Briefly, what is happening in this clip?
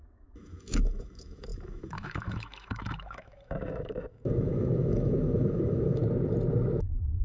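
Stream water heard underwater.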